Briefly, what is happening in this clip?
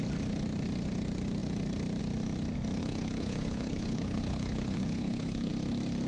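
Loud onboard sound of a cadet racing kart's Briggs & Stratton LO206 single-cylinder four-stroke engine at racing speed.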